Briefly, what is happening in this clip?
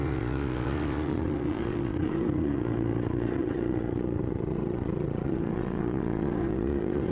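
Built racing mini bike's small engine running hard at high revs with a steady high pitch.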